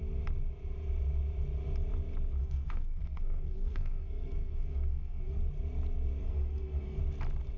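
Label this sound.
car engine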